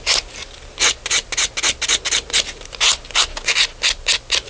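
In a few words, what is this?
nail file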